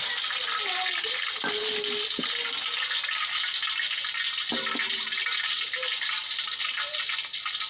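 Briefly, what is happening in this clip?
Hot oil sizzling in a steel wok as a barramundi deep-fries, with a metal spatula scraping and knocking against the wok.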